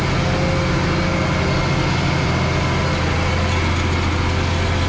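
Farm tractor's diesel engine running steadily under load while pulling a harrow, heard from inside the cab as a constant low hum.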